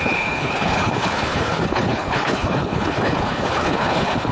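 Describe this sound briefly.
Passenger train running along the line, heard from an open carriage window: wheels rumbling on the rails with wind noise.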